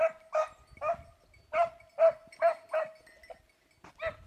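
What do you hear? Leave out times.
Swiss hound (Schweizer Laufhund) barking on the hunt.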